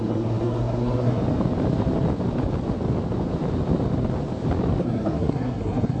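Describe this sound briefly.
BMW K1300S inline-four motorcycle engine running on the move, its note rising and falling with the throttle, under heavy wind rush on the microphone.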